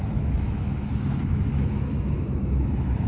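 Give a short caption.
Wind buffeting the microphone: a steady low rumble with a broad hiss above it.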